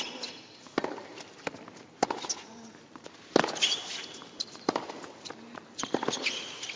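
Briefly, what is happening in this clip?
Tennis rally on a hard court.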